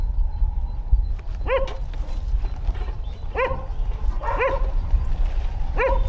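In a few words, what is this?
dog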